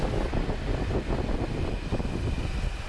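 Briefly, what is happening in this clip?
Kawasaki Z900 inline-four engine revving up and down through a run of corners, under heavy wind noise on the microphone.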